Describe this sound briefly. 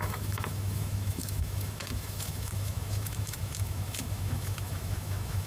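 Chinchilla gnawing and crunching a peanut.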